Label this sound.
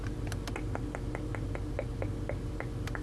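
computer mouse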